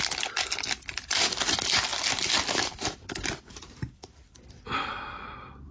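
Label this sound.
card pack wrapper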